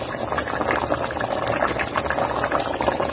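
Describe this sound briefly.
Chicken-pineapple afritada stew bubbling at a faint, steady boil in a pot, with many small crackling pops from the bursting bubbles.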